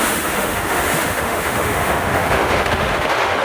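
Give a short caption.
Steady wind rush over a moving camera's microphone during a ski run, mixed with the hiss of skis sliding over packed snow.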